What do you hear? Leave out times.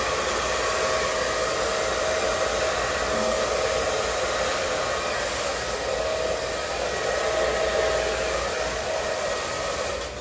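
Handheld blow dryer running steadily, a whine over its airflow hiss, as it blows air across wet acrylic paint on a canvas.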